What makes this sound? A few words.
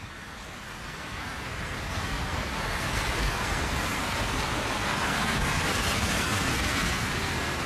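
rushing noise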